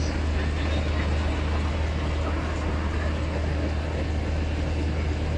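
Steady low drone of a bus engine with road and tyre noise, heard from inside the cabin of a bus moving along the highway.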